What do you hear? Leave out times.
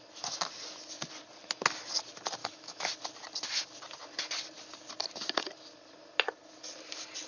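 Red plastic screw cap of a one-litre motor-oil bottle being twisted open by gloved hands: a run of irregular plastic clicks and crackles, with a few sharper snaps.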